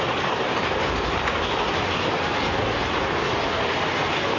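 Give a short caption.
Big Thunder Mountain Railroad's mine-train roller coaster rolling along its track, a steady loud rumble and clatter of the cars and wheels that holds even throughout.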